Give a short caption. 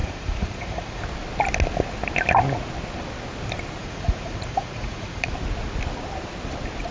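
Underwater sound of a scuba diver's breathing through the regulator.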